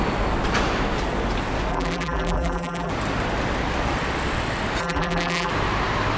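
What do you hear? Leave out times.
City street ambience: a steady hum of distant traffic with a few faint scattered clicks.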